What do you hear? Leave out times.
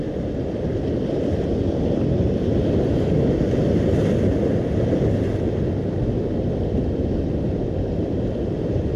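Steady low rush of wind buffeting the microphone, mixed with waves washing along a rocky shore.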